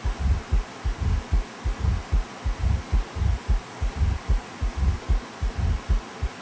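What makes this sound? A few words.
thumps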